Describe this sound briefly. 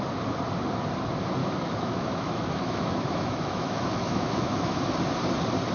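Heavy surf.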